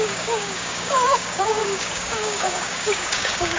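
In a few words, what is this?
animal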